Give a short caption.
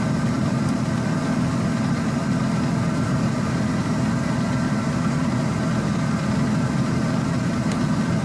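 A vehicle engine idling steadily with an even hum.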